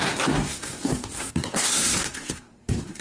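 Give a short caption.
A cardboard case of sealed trading-card boxes being opened and unpacked by hand: irregular rustling and scraping of cardboard and plastic shrink-wrap, with many short knocks as the boxes are handled.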